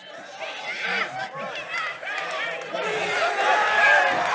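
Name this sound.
crowd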